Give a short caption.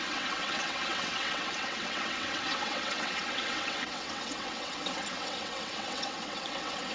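Spring water running steadily in a small trickling flow.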